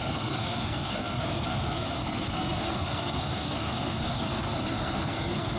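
A 34-metre waterfall plunging into its rock pool: a steady rushing of falling water.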